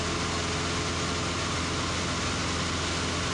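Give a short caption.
Super Decathlon's four-cylinder Lycoming engine and propeller running steadily at cruise, heard from inside the cockpit as an even, low drone.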